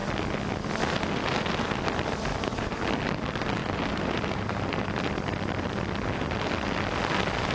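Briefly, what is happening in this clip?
A steady low hum.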